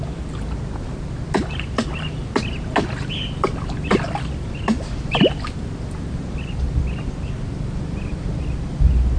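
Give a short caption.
Paddle strokes in shallow water beside a small wooden boat.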